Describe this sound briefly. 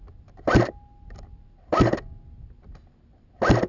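Airsoft gun firing about fourteen single shots in uneven succession, each a sharp crack, with a faint steady whine underneath.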